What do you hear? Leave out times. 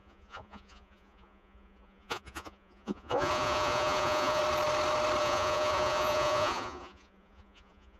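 Old metal lathe running with a steady whine, switched on and off several times.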